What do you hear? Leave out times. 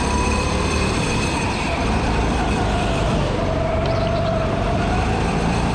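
Go-kart running at speed through a lap.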